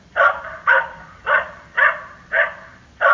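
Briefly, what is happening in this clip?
Sagem myC2-3 mobile phone playing its built-in ringtones one after another through its small speaker. First comes a rapid pulsed tune.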